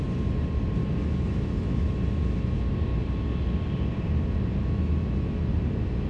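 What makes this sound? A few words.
car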